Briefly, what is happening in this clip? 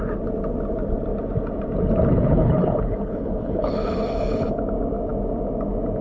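Underwater recording of a scuba diver breathing.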